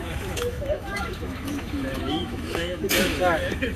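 People talking in the background, with a single sharp knock about three seconds in as a pitched baseball reaches the plate and drops in the dirt by the catcher.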